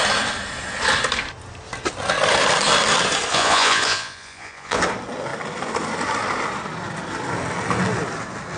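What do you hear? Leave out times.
Skateboard wheels rolling and scraping on concrete, loudest just before the trick.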